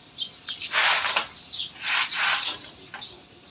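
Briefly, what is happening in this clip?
Small birds chirping over and over, short high notes all through.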